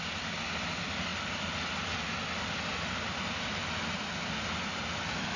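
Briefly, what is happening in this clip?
New Holland CX combine harvester running under load, with its eight-row Geringhoff corn header cutting standing maize. The engine and threshing machinery give a loud, steady drone.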